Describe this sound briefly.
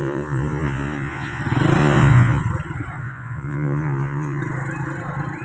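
A motor vehicle passing close by.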